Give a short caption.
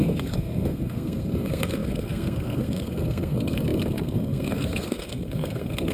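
Mountain bike riding fast down a rough dirt trail: a steady rumble of wind buffeting the on-board microphone and tyres on dirt, with frequent small rattles and knocks from the bike over bumps.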